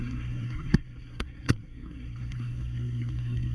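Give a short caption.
Underwater sound inside a saltwater aquarium, heard through a GoPro's waterproof housing: the steady low hum and water rush of the tank's pumps.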